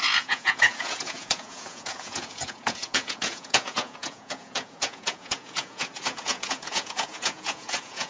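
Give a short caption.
Caique parrot hopping on newspaper.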